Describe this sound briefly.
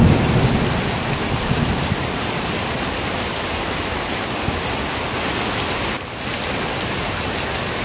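Heavy rain falling steadily.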